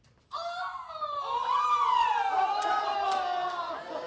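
Loud screaming by more than one voice. It starts suddenly about half a second in and holds for about three seconds, slowly falling in pitch.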